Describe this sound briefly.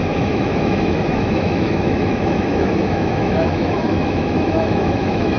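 Steady low-pitched background noise with no clear rhythm.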